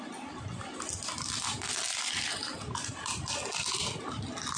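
Crisp, hollow fried fuchka (pani puri) shell filled with spiced mashed potato being bitten and chewed: a dense run of crackling crunches starting about half a second in.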